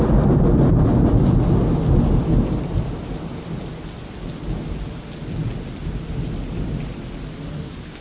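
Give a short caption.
Thunderstorm: thunder rolls over steady rain.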